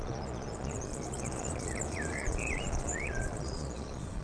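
Outdoor ambience: a bird sings a few short, gliding chirps in the middle, over a steady high shimmer of insects and a low background rumble.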